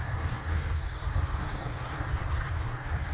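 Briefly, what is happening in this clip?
Vehicle engines running with a steady low rumble under a constant high hiss.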